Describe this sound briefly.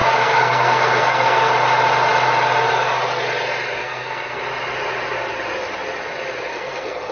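A homemade garden shredder's planer cutter shaft, driven by a three-phase electric motor through a frequency inverter, running at speed with a steady whirring hum.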